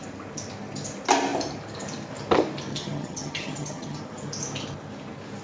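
Kitchen clatter as oil is spooned from a glass jar into a steel kadai: a few light clinks and two clear knocks, about a second and a half and two and a half seconds in, over a steady watery hiss.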